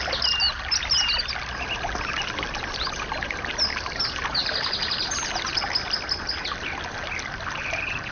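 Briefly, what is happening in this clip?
Small songbirds singing.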